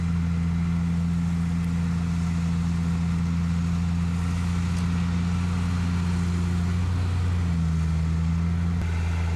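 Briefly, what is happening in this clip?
Heavy diesel engine of earthmoving equipment running steadily with a deep drone.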